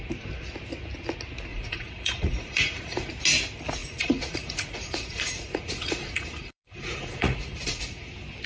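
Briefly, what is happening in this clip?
A person chewing crisp slices of unripe green mango with irregular crunches and mouth clicks, and a metal spoon clinking and scraping as it scoops shrimp paste.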